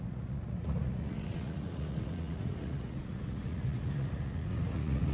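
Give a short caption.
A vehicle's engine running and tyre and road noise heard from inside the cabin while driving, a steady low rumble.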